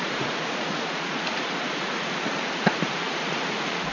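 Footsteps on a dirt forest trail, with a couple of sharper knocks from steps or a walking staff near the end, over a steady rushing hiss.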